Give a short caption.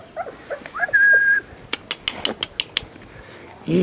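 Puppies squeaking and whimpering as they play and wrestle, in many short high squeals.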